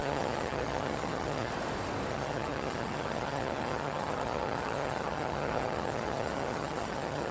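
Steady background hubbub of a large indoor exhibition hall: an even wash of distant crowd noise over a low rumble, with no single sound standing out.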